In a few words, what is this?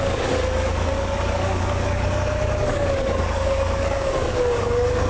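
boat engine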